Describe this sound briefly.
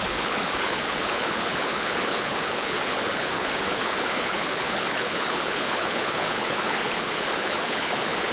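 Steady rush of flowing river water, an even hiss that holds unchanged throughout.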